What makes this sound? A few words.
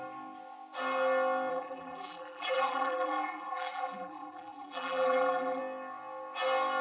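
church bell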